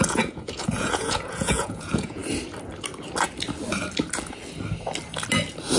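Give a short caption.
Close-up chewing of a mouthful of chicken biryani.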